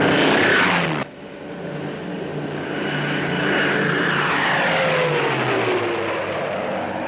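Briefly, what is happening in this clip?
Piston engines of propeller transport aircraft running at takeoff power: a steady drone.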